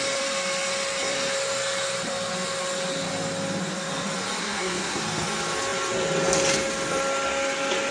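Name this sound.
robot vacuum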